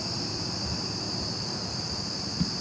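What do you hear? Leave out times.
Steady, high-pitched evening insect chorus in autumn woods, with a few soft knocks now and then.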